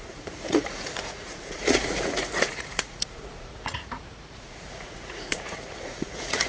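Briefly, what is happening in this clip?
Irregular crunching and crackling of dry leaves and twigs underfoot as someone walks through undergrowth.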